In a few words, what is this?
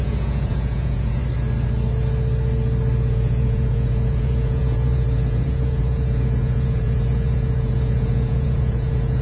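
locomotive engine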